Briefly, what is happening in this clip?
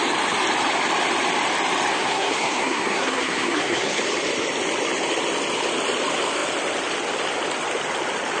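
Small rocky-creek waterfall, water washing over the rock and rushing steadily. The creek is running at a modest flow some days after heavy rain.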